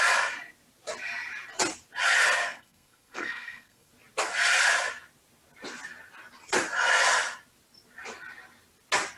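A woman breathing hard from exertion: four strong, noisy breaths about two seconds apart, with fainter breaths between them and a couple of light knocks.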